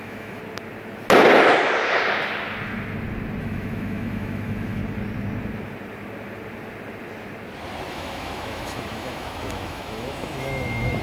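A latex party balloon bursting once, a sharp pop about one and a half seconds in, followed by the room's reverberation dying away over about a second. It is an impulse-response recording on a phone, of poor audio quality, which the recordist puts down to having covered one of the phone's microphones by mistake.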